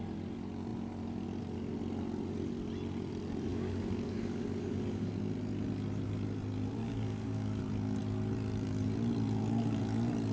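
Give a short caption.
Engine of a racing motorized outrigger boat (banca) running flat out as it speeds by, a steady drone that grows louder as the boat comes closer.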